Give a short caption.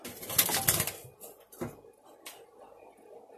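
A budgie's wings flapping as a hand grabs it: soft rustling.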